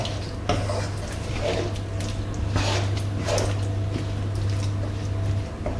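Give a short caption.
A spoon stirring a chunky chicken and butternut squash curry in a large non-stick pan, with irregular scrapes and knocks against the pan. A steady low hum runs underneath.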